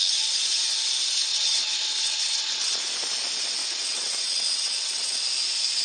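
DeWalt reciprocating saw cutting through the rusted steel bumper reinforcement bracket: a steady, high-pitched hissing rasp of the blade in the metal that holds an even level without a break.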